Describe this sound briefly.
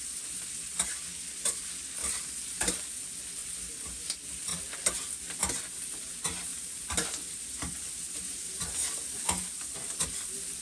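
Food sizzling on a flat iron griddle while metal spatulas stir and strike it.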